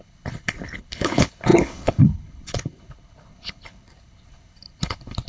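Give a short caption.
Rubber gloves being pulled on and worked over the hands close to the microphone: irregular stretching, rubbing and crinkling.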